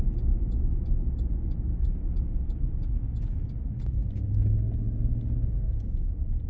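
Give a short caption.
Road noise heard inside a moving car.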